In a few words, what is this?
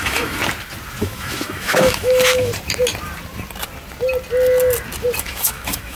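bird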